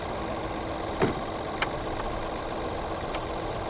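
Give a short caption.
Small boat motor running steadily at trolling speed, a constant hum with a faint steady tone. A few short knocks sound over it.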